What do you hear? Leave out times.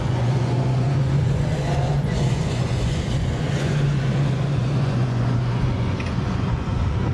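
Car engine running at steady speed, its pitch rising and falling gently, heard from inside the car over the steady hiss of tyres on wet tarmac.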